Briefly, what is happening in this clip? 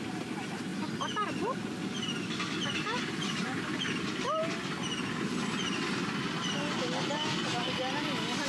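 A diesel-electric locomotive hauling a passenger train approaching.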